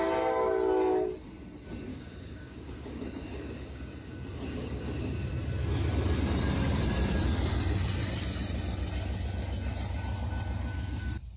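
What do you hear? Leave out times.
Amtrak diesel locomotive sounding its multi-note chord horn in the grade-crossing pattern: two long blasts, a short one and a final long one.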